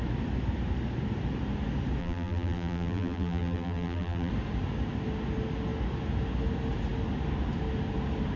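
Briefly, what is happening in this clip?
Inside a moving light-rail train: a steady running rumble of wheels on the track and the car's running gear.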